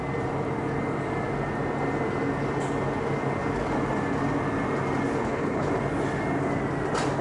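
BTS Skytrain electric car running along the elevated track, heard from inside the car: steady wheel-on-rail noise with a steady motor hum and a thin high whine, and a brief sharp click near the end.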